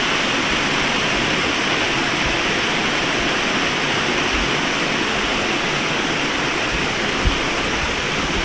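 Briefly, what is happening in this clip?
Water of a small river waterfall pouring over rocks into a pool, a steady rushing hiss.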